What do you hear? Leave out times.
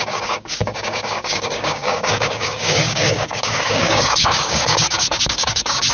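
Thin paintbrush rubbing paint onto paper: faint, continuous scratchy strokes.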